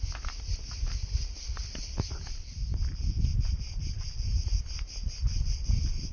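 Cicadas chirring in a steady, finely pulsing drone, over footsteps crunching on a dry dirt and stone path and a low rumble from the moving camera.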